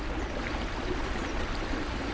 Klein Wall, Grünheide - river Löcknitz flow
river Löcknitz flow
(SD702, MKH8020 AB)
Grünheide (Mark), Germany, April 2016